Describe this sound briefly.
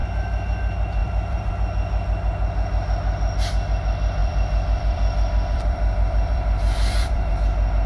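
Norfolk Southern diesel locomotives leading a loaded coal train approach at slow speed, their engines a steady, throbbing low rumble that grows gradually louder as they draw close.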